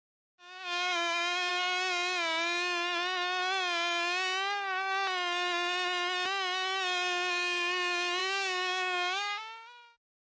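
A fly buzzing in flight: one long, loud drone that wavers slightly in pitch. It starts just under a second in, and near the end its pitch rises a little as it fades out.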